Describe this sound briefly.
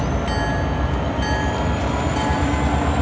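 Norfolk Southern and CSX diesel-electric locomotives rolling slowly past, their engines running with a steady low rumble.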